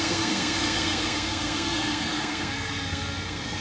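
Electric motors and propellers of the Langley Aerodrome No. 8 tandem tilt-wing VTOL testbed in flight: a steady hum with several held tones over a rushing hiss, slowly fading as the aircraft moves away.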